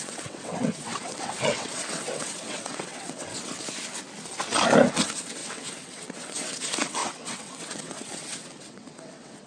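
Dogs playing in snow: panting and scattered crunching of steps in the snow, with a brief louder sound about four and a half seconds in.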